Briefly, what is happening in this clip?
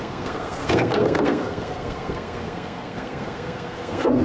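Scattered plastic clicks, knocks and a few dull thuds as an underhood fuse and relay box is handled and unclipped to be taken apart.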